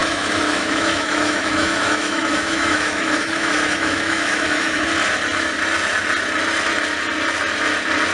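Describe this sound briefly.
Macc horizontal bandsaw running and cutting through square metal tube: the blade saws with a loud, steady cutting noise over the running machine.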